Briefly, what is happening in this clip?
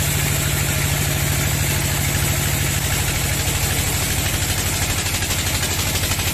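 Band sawmill running, its vertical band blade cutting lengthwise through a log over a steady low drone from the saw's drive.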